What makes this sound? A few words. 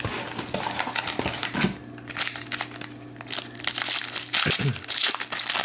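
foil wrapper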